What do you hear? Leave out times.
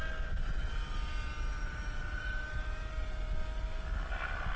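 KDS Agile 7.2 radio-controlled helicopter in flight.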